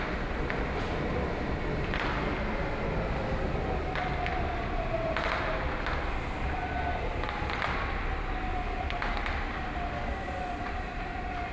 Qiyan Station, Taipei - On the platform
On the platform, Trains arrive at the station, Train leaving the station, Firecrackers, Fireworks sound, Clammy cloudy, Binaural recordings, Zoom H4n+ Soundman OKM II
10 February 2014, ~17:00